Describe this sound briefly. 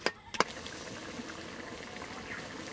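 Crab pieces frying in masala in a wok, sizzling steadily.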